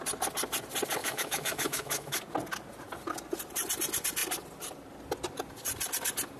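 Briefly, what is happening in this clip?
Socket ratchet clicking in quick runs as the intake manifold bolts are run down, in several bursts with short pauses between them.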